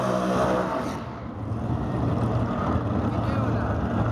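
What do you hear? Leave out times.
Dragster's V8 engine idling.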